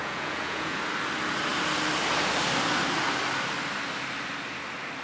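A passing vehicle: a steady rushing noise that swells to a peak about two and a half seconds in, then slowly fades.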